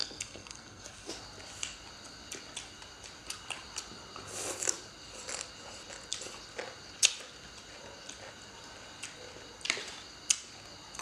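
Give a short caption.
Chopsticks and spoons clicking and scraping against plates and bowls in short, irregular sharp clicks, with chewing of papaya salad between them.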